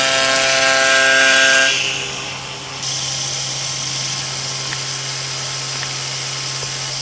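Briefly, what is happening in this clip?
Spindle moulder running, with a steady low hum and a high whine while the cutter shapes a curved wooden workpiece.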